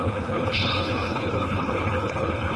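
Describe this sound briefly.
Model train rolling along the track, heard from a camera riding in a gondola at the head of the train: a steady rumble of wheels on rail and the car's rattle, muffled by the camera's waterproof case, with small clicks throughout.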